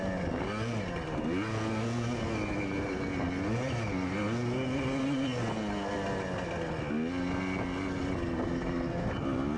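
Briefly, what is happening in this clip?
Yamaha Blaster's two-stroke single-cylinder quad engine under way, revving up and easing off again and again as it is ridden, its pitch rising and dropping with each throttle change.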